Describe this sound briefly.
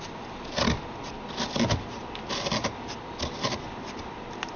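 Kitchen knife shaving dried sassafras root into curls, each stroke a short, crisp cut.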